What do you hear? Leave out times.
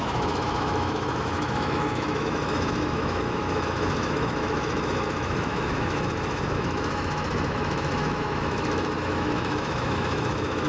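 Power rice thresher running steadily, its small engine and spinning threshing drum working as bundles of rice stalks are fed in.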